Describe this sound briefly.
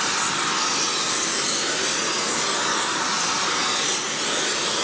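Oxy-fuel torch flame hissing steadily as it heats a cast iron casting.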